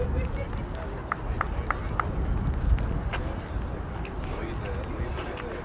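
Distant, indistinct voices of players and spectators over a steady low rumble of wind on the microphone, with four short high pips in quick succession about one and a half seconds in.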